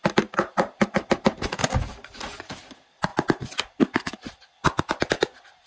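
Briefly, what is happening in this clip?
Hard plastic parts of a toy kitchen playset being handled and fitted together: many quick clicks, taps and knocks of plastic on plastic.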